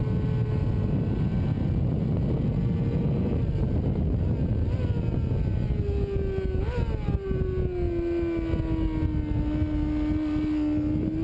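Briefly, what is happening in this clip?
Sport motorcycle engine at track speed, heard from the bike itself, with wind rushing past. Its pitch rises and falls as the rider accelerates and slows.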